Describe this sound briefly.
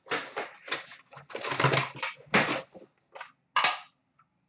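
Hands tearing open a 2012-13 Panini Draft Prospects hockey card box and its plastic wrap: rapid crackling, crinkling and tearing in irregular bursts.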